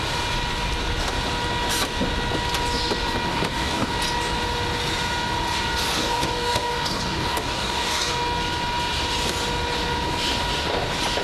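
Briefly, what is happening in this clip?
Car assembly plant floor noise: a steady machinery din with a constant high-pitched hum, dotted with short clicks and clanks from work on the line.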